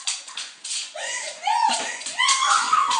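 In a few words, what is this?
dog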